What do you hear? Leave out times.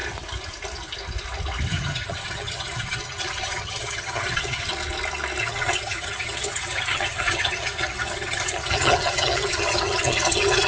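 Spring water running steadily into a stone basin.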